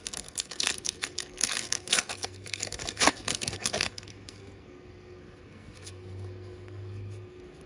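The foil wrapper of a Donruss football trading-card pack being torn open and crinkled: a rapid run of crackles that stops about four seconds in.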